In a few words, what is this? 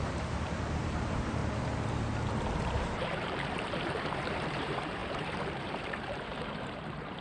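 water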